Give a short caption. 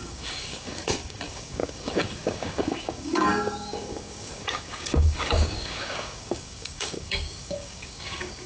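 Scattered light knocks and clicks of food preparation.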